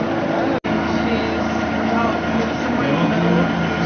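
Indistinct chatter of people talking in an outdoor market crowd, over a steady low hum. The sound cuts out for an instant just under a second in.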